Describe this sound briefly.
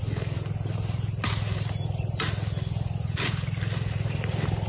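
A person pushing through tall grass on foot: rustling.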